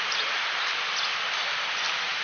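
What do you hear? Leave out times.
Steady seaside ambience: an even hiss of wind and shore noise.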